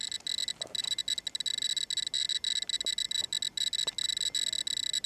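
Ecotest Terra-P dosimeter beeping in a fast, irregular stream of short high chirps, one for each particle it detects. The rapid rate is the sign of elevated radiation from the radioactive stone it is held against, which reads about seven microsieverts per hour.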